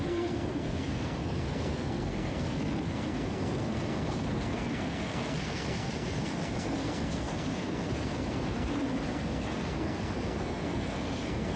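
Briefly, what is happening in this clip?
Freight train of autorack cars rolling past, a steady rumble of steel wheels on rail with rapid clicking over the rail joints.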